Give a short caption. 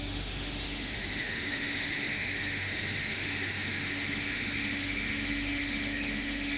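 SNCF X 76500 (AGC) diesel railcar arriving: its diesel engines drone steadily and grow louder as it approaches.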